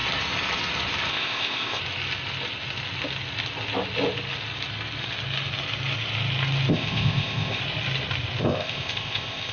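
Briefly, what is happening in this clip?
Rice, chicken and egg sizzling on a hot cast-iron sizzling plate, a steady hiss.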